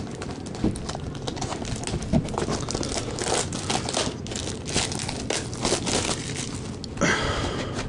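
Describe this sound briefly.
Plastic and foil wrapping crinkling and tearing as a trading-card hobby box is opened and its packs are handled, with sharp taps and knocks of cardboard in hand.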